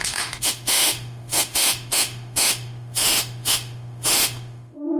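Aerosol spray paint can hissing in a dozen short bursts, rapid at first and then about every half second, over a steady low hum. Near the end a rising swell begins.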